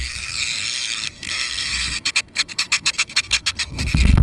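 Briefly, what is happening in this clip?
Wind hissing and rumbling on the microphone, with low handling knocks.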